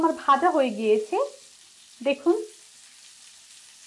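Chicken and vegetable shashlik skewers frying in shallow oil in a pan, a faint steady sizzle. A woman's voice speaks over it for the first second and a half and again briefly past the two-second mark.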